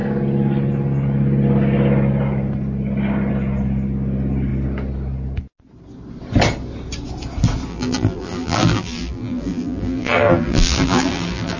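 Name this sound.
cardboard box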